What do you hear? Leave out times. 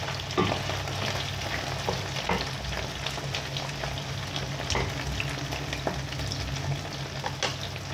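Eggplant slices sizzling in hot oil in a frying pan, the sizzle starting suddenly as they go in. A wooden spatula stirs them, knocking against the pan now and then.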